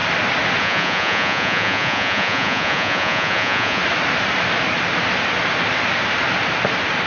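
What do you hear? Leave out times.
Swollen, muddy river rushing fast over rocks and through rapids.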